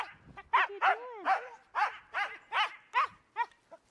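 Husky barking excitedly in short high-pitched barks, about two or three a second, with one longer rising-and-falling howl-like call about a second in.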